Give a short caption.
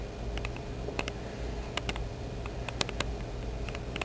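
Scattered light clicks, some in quick pairs, over a steady low hum and hiss.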